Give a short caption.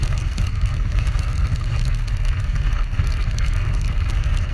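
Steady loud wind rush and deep rumble on the microphone of a camera mounted on a moving motorcycle on a wet road, with engine and tyre noise mixed in.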